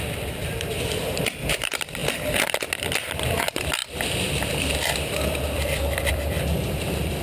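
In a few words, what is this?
knocks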